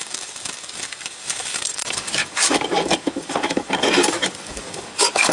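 Stock scissor jack being set under the car and cranked by its bent rod handle: scattered metallic scrapes and clicks, with a few louder rasps near the end.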